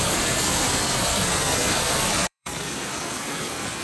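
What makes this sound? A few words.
storm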